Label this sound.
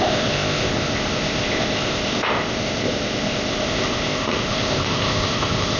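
plastic jug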